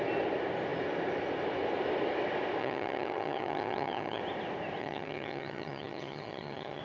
Railway Cottages, Crosby Garrett, Kirkby Stephen, UK - Steam Train Crosby Garrett
A fast steam train passing under a footbridge Travelling uphill towards Kirkby Stephen station on the Settle to Carlisle line mid afternoon on a sunny May day. Two mics -a telling pointing in the direction the train is arriving from and a Pearl MS-8 pointing in the direction it leaves. Sound Devices MixPre 10T